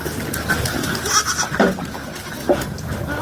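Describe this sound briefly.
Goats bleating, several short separate calls spread through the pen, mixed with scattered knocks and scuffles.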